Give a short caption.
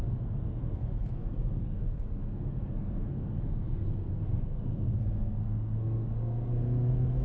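Hyundai Kona N's 2.0-litre turbocharged four-cylinder engine driving under load over a steady low road rumble.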